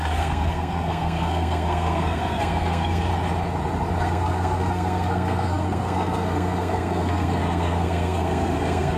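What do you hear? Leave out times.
Heavy diesel earthmoving machinery running steadily under load.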